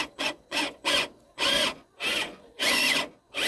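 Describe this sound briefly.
Axial SCX10 II RC crawler's electric motor and gears whining in short stop-start throttle bursts as the truck tries to drive out of deep snow.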